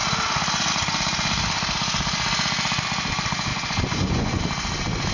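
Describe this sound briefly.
1947 Clifford Mk1 walking tractor's JAP engine running loud and steady under load as it pulls a plough through the soil.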